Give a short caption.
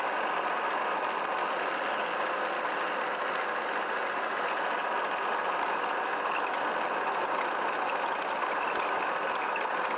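Steady, dense mechanical rattling and clatter of a vehicle being driven across a rough dirt floor.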